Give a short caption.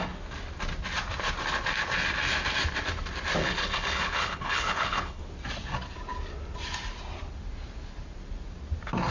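Pastry brush spreading melted garlic butter over a flatbread on a plate, a soft rubbing that comes in two stretches with a quieter spell between them while the brush goes back to the frying pan.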